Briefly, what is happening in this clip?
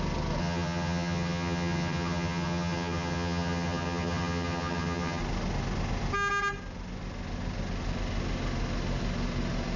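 Kubota SVL95-2S compact track loader's diesel engine running steadily at work.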